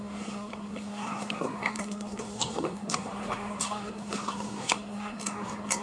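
Biting into and chewing a fast-food hamburger: faint, irregular mouth and bun clicks, over a steady low hum.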